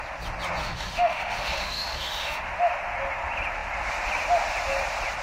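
Forest birdsong. One bird repeats a low two-note call, a higher note then a lower one, about every second and a half, over fainter chirps and whistles from other birds.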